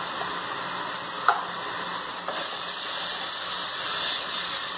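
Chopped onion, bell pepper and garlic sizzling in hot oil in a clay pot as diced tomato is tipped in and stirred with a wooden spoon, with one light knock about one and a half seconds in. The sizzle grows a little louder from about halfway.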